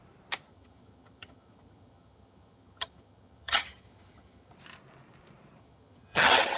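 Several small metallic clicks and clacks as the Chiappa M1-9 carbine's action is worked by hand to clear a failure to feed. About six seconds in comes a single 9mm shot, the loudest sound, whose echo fades away.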